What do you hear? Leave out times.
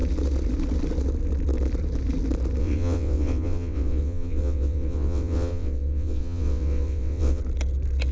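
Electric mountain bike riding over a loose gravel track: tyres crunching on the stones and the bike clattering, under a steady low rumble of wind on the camera microphone.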